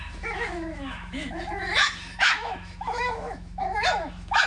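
Cavalier King Charles Spaniel yipping and barking in a string of short, high calls, with sharper barks about two, two and a half, three and four seconds in and again near the end.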